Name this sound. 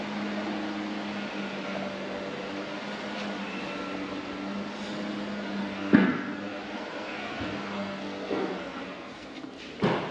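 hum and knocks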